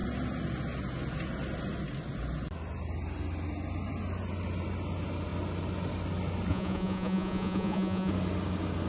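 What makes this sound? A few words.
diesel engine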